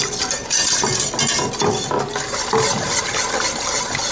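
Wire whisk beating chicken broth into a roux in a stainless steel pot, scraping and tapping against the pan in quick, irregular strokes.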